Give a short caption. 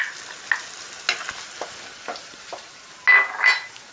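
Wooden spoon tapping and scraping against a can of tomato sauce and a cooking pot as the sauce is scraped in and stirred.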